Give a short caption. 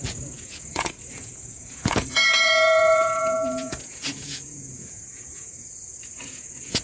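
Crickets chirping steadily.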